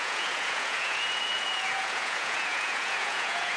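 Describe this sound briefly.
A large theatre audience applauding loudly and steadily, with a few long, high whistles of approval over the clapping.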